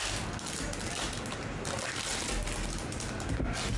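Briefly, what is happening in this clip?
Crinkling and tearing of a trading-card pack's foil wrapper being opened up close, mixed with the rustle and slide of cards being handled, in irregular crackly bursts.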